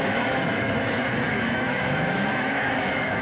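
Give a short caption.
A pack of two-stroke racing snowmobiles revving hard at once, many engine notes overlapping, their pitches climbing and dropping as the sleds accelerate and pass.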